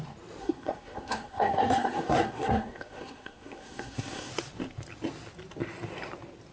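Someone chewing a bourbon biscuit close to the microphone: quiet, scattered crunches and mouth clicks, a little louder around one and a half to two and a half seconds in.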